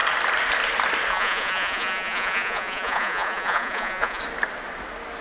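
Audience applauding after a point in a table tennis match, slowly dying away. Three sharp taps come in the second half as the clapping fades.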